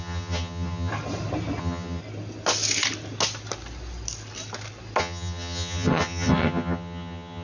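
A few irregular sharp clicks and knocks with some rustling, the loudest a quick double knock about six seconds in, over a faint steady low hum.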